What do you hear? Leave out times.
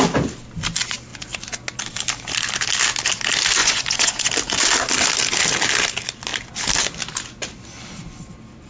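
A sealed trading card box being torn open and its cards handled: tearing and crinkling of the wrapper with rustling card stock and scattered sharp clicks.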